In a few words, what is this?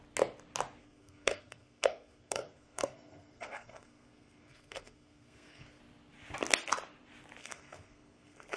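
slime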